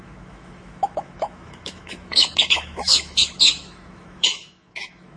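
African grey parrot vocalizing: three short low notes about half a second in, then a quick run of clicks and high squeaky chirps, and two sharper single squeaks near the end.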